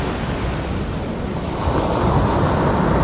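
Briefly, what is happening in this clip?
Sea surf washing and wind buffeting the microphone.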